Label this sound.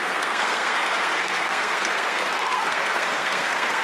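applause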